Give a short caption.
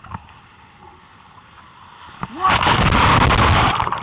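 Sea kayak in breaking surf: a steady rush and slap of water against the hull.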